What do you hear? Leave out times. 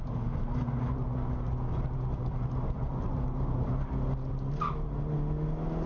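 VW Scirocco engine heard from inside the cabin while the car is driven hard.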